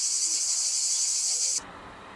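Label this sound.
cicada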